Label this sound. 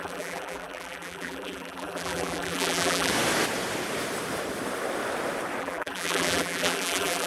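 wind and surf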